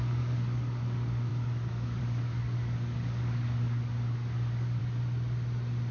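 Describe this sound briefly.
Cabin drone of a Cessna 402C's twin turbocharged six-cylinder piston engines and propellers on final approach: a loud, steady low hum with a little rushing air noise above it, holding one pitch throughout.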